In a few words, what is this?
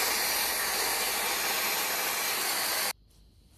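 air blow gun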